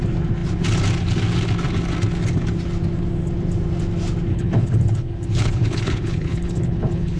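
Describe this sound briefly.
Split firewood knocked and scraped into a smoker's firebox: a string of irregular wooden knocks spread through, over a steady low hum and rumble.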